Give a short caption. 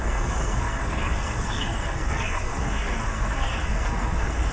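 Outdoor ambience.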